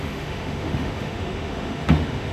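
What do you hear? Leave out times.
Sharp clicks and knocks of a cable being plugged into equipment inside a wooden cabinet.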